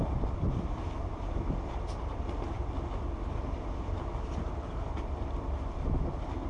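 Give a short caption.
Steady low rumble and wind noise on the open deck of a cargo ship under way.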